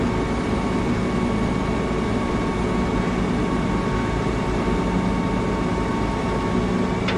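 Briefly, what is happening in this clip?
Heavy truck engines running steadily at low revs, with a constant hum of several fixed tones.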